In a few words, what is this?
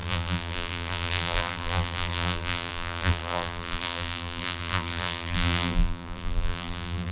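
bubble wrap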